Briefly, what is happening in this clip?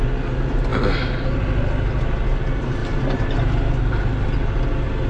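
Massey Ferguson tractor's diesel engine running steadily under way, heard from inside the cab.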